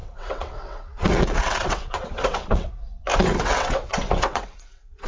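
Three pulls on the recoil starter cord of a small 25.4 cc Chinese two-stroke chainsaw, on full choke for a cold first start; the engine catches on the third pull near the end.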